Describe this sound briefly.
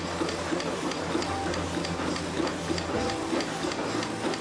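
Thread rolling machine running steadily with a fast, even repetitive rhythm as it rolls the spiral threads onto screw blanks.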